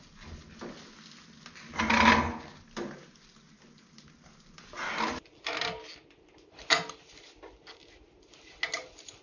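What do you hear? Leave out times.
Metal hand tools scraping and knocking against the brass fittings and coupling nuts of a water meter as they are fitted and tightened: about a dozen separate rubbing strokes.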